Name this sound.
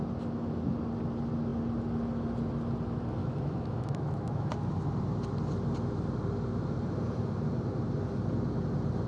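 ship engine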